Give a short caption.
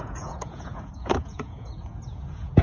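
Metal clicks and knocks of loading brass cartridges into a 150-year-old underlever side-by-side hammer shotgun and closing its action.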